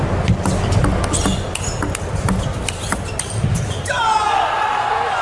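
Table tennis doubles rally: a quick run of sharp clicks as the ball strikes the rackets and the table for about three seconds, then shouting and cheering from about four seconds in as the point ends.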